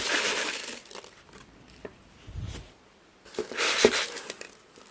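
Foam packing peanuts and a paper-wrapped package shifted by hand in a cardboard box, rustling during the first second and again just before four seconds in, with a soft low thump about halfway through.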